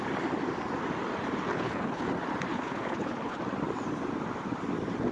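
City street traffic, cars idling and passing at an intersection, with wind rumbling on the microphone.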